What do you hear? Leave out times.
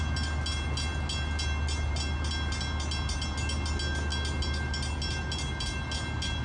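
Freight cars rolling across a grade crossing with a steady low rumble, while the crossing warning bells ring continuously over it in a high, even pulse.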